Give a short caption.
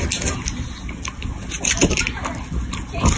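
Miniature schnauzer gnawing on a knotted chew bone: faint, irregular crunches and clicks of teeth on the chew.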